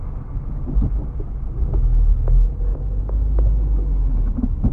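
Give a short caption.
Low, steady engine and road rumble of a car heard from inside its cabin as it rolls slowly, with scattered small clicks and knocks.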